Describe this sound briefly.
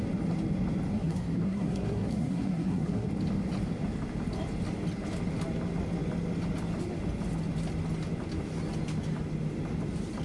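Cabin noise inside a Boeing 737-800 as it taxis: the steady drone of its CFM56 engines together with the low rumble of the wheels rolling, with light rattling clicks on top.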